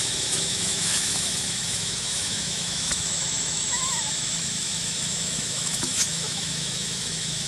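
Steady outdoor ambience: a continuous low hum with a thin, steady high-pitched buzz over it, a brief faint squeak about three and a half seconds in, and a few faint clicks.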